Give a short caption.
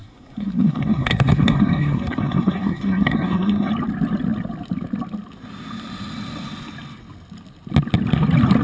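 Scuba diver breathing through a regulator underwater.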